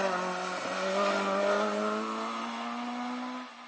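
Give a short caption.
Rally car engine at high revs passing close and pulling away, its note held high and rising slowly.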